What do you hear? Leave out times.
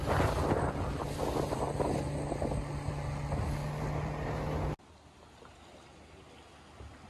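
Power boat engine running at speed, a steady low engine tone under loud wind buffeting on the microphone and rushing water from the wake.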